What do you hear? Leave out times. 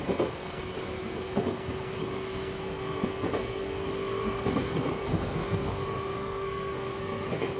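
Meitetsu 6000 series resistance-controlled electric train running at speed, its traction motors giving a steady two-tone whine that rises very slowly in pitch over the rumble of the wheels on the rails.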